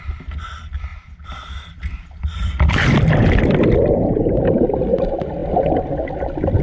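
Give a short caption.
Sea water slapping against a small boat with scattered light knocks.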